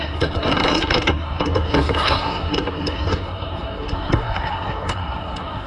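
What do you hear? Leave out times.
Plastic dashboard trim panel in a Volvo VNL truck cab being pulled out by hand: scattered clicks and knocks from the snap clips and plastic.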